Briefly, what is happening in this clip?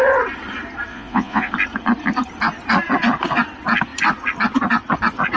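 Domestic ducks quacking continuously as a flock, with some goose-like honking mixed in, alongside the knock and scrape of a wooden stick stirring wet feed in a plastic bucket.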